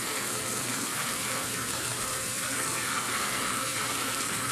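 Tap water running steadily over quinoa in a strainer, rinsing the grain.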